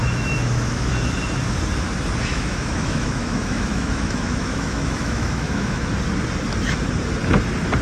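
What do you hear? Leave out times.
Steady low mechanical hum of background vehicle or machinery noise.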